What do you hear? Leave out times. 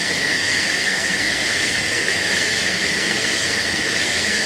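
Saxon IV K narrow-gauge steam locomotive hissing steam as it creeps slowly forward, a steady high hiss without distinct chuffs that grows louder as it draws near.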